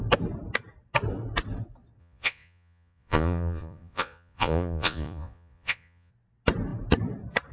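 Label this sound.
hand percussion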